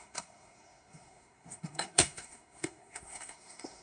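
Tarot cards being handled on a table: a scattering of light clicks and taps, the loudest a little past halfway.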